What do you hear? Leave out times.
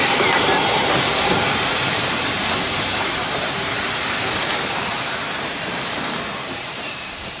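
Steam locomotive hauling a goods train past: steam hiss and wheels clicking over rail joints, fading away as the train leaves.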